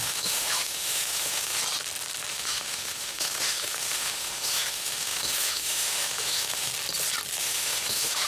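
Egg fried rice sizzling in a hot wok while a metal spatula stirs and tosses it. The spatula scrapes against the pan about once or twice a second over a steady frying hiss.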